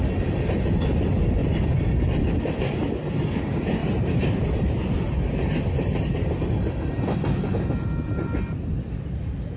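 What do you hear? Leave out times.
Freight train of covered hopper cars rolling past on steel wheels.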